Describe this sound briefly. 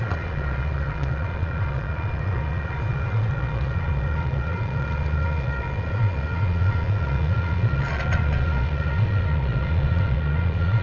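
Grade-crossing bell ringing steadily over the low rumble of approaching diesel locomotives.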